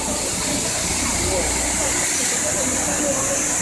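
Steady hiss and low hum of a metro train standing at the platform with its doors open; the low hum drops away about two seconds in. Faint voices underneath.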